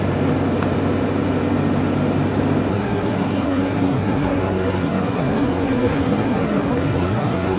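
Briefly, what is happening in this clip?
Steady engine hum and tyre noise of a car driving on a highway, heard from inside the cabin.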